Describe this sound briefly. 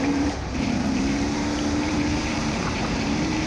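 Off-road dirt bike engine running at steady high revs over a rushing noise.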